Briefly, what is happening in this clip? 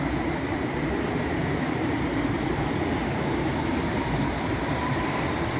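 London Underground train running on the rails with a steady rumble.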